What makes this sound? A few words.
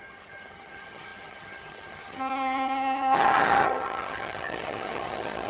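train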